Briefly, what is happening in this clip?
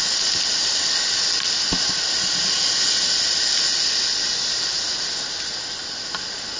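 Hiss of tyres running on rain-soaked asphalt, swelling and fading several times, with a few sharp clicks.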